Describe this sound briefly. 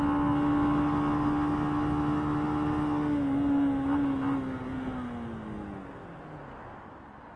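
Yamaha YBR125 single-cylinder four-stroke engine running at steady revs.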